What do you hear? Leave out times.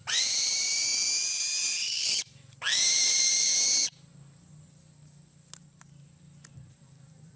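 Eagle giving loud, drawn-out screaming calls while feeding on fish.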